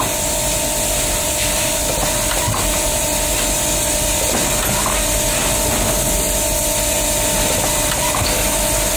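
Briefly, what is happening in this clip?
Automatic nylon cable tie tying machine running with a steady hiss and a two-tone hum.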